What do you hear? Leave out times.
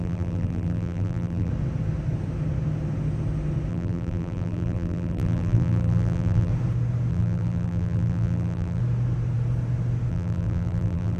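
Airliner cabin noise on descent.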